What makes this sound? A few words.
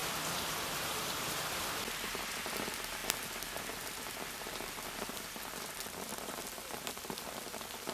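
rain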